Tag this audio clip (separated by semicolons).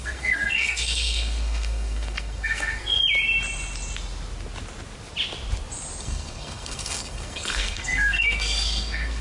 beautiful; bird; birds; birdsong; calls; field-recording; nature